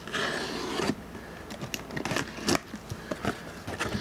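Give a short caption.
Cardboard shipping box being opened by hand: tape and cardboard flaps rasp and scrape as they are pulled apart, with scattered taps and knocks on the box.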